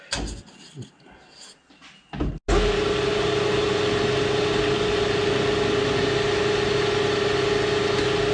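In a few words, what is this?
lathe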